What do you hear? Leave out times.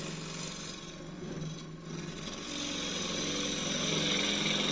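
Half-inch deep-fluted bowl gouge cutting the inside of a green casuarina bowl spinning on a lathe: a steady rushing hiss of wet shavings being cut away. It comes in three long passes.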